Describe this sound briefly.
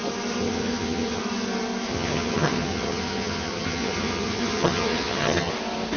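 DJI Mini 3 Pro drone's propellers whining steadily close by, several steady tones at once.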